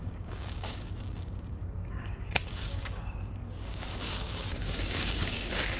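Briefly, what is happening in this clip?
Small scissors snipping radish seedlings at the soil line to thin the row, with soft rustling of leaves and a few sharp clicks of the blades.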